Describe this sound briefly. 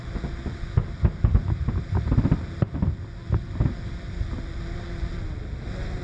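Distant fireworks going off.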